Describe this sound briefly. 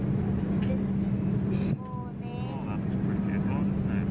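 Steady in-flight cabin drone of a Boeing 787 Dreamliner: a constant low hum under a rushing noise, with indistinct voices over it. The level dips briefly a few times.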